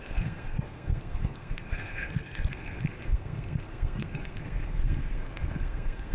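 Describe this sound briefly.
Skis running and scraping through soft snow, with wind rumbling on a body-worn action camera's microphone and scattered clicks.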